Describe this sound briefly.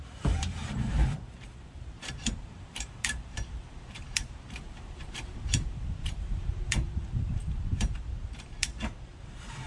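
Diesel engine of a 1993 International 4900 truck running steadily while its PTO-driven hydraulic pump is tried through the newly connected cable control for the dump hoist.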